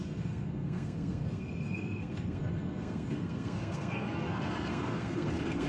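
Tatra KT8D5 articulated tram running along the track: a steady low rumble of wheels on rail, with a couple of brief, faint wheel squeals.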